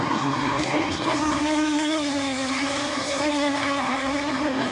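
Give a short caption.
Engines of several radio-controlled racing boats running at speed during a race, making a steady pitched drone whose note wavers slightly as the boats run the course.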